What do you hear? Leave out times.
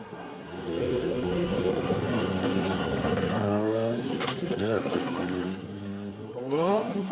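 Engine of a Nissan 180SX drift car revved hard again and again, its pitch sweeping up and dropping back, with tyres spinning and squealing as it does a burnout.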